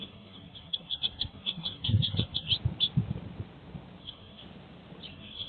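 A small songbird chirping: a quick run of short high chirps, about five a second for around two seconds, then a few scattered chirps near the end. Dull low thumps sound in the middle of the run.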